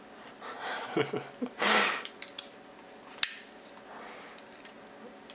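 Small metal parts of a bow clicker and a multitool being handled: scattered rustling and light ticks, with one sharp click about three seconds in.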